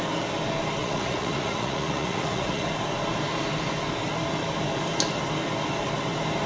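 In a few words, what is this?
room tone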